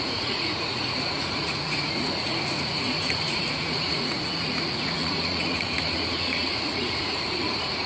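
Crickets trilling steadily at one high pitch, with a few soft clicks in the middle.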